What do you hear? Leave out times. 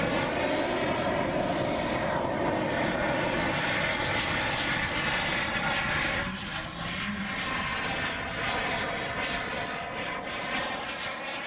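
Jet engine of a giant-scale radio-controlled Tornado model jet flying a display pass.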